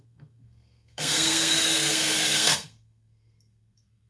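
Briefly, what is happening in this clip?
Cordless drill driving screws.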